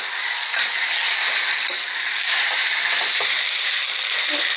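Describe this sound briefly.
Pounded saba mackerel and nam ngiao chili paste sizzling in oil in a wok, stir-fried until fragrant. A metal spatula turns it, with a few clicks and scrapes against the wok.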